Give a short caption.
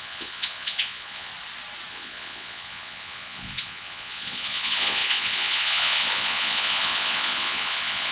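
Rice-flour and peanut rempeyek batter deep-frying in hot oil in a wok: a steady sizzling hiss dotted with sharp pops.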